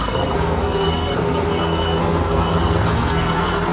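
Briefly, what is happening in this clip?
Hangcha forklift's engine running as it reverses.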